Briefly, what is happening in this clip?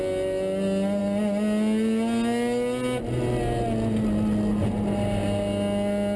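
Mazda RX-7's two-rotor rotary engine heard from inside the cabin, pulling hard under full throttle.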